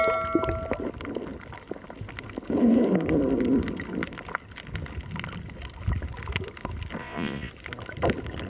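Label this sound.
underwater sound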